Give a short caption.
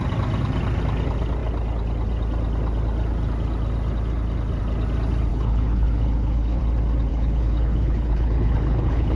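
Scania P124 truck's 12-litre inline-six diesel engine idling steadily with a deep low rumble.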